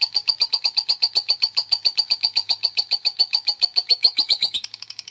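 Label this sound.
lovebird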